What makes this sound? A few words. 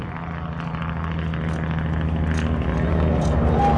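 drone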